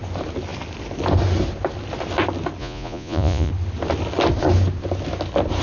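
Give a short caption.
Rubber-gloved hands crushing and rubbing soft gym chalk mixed with fine sand, with irregular crunching and gritty scraping as the crumbly lumps break into powder.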